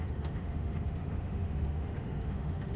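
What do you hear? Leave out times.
Steady low rumble of a Mercedes Actros truck heard from inside its cab while cruising, engine drone and tyre noise blended with no change in pace.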